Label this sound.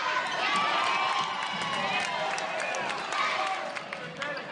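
basketball game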